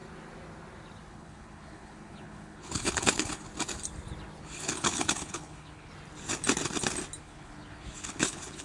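Five short bursts of rustling and crackling, each lasting a second or less and spaced one to two seconds apart, as a border collie mouths and worries a ball in tall grass.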